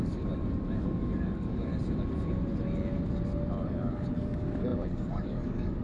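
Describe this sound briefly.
Cabin noise inside an Airbus A340-500 on final approach: a steady rush of air and engine noise from the Rolls-Royce Trent 500 engines, with a faint engine hum whose pitch drifts slightly down and back up as thrust is adjusted.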